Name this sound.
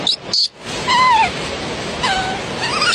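monkey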